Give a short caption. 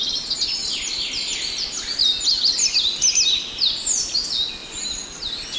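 A dense chorus of small birds calling: many overlapping, high-pitched chirps and quick down-sweeping notes, unbroken throughout, with a few fainter lower whistles now and then.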